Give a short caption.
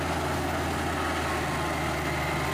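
Heavy diesel engine of earthmoving machinery running with a steady low drone, with small shifts in load now and then.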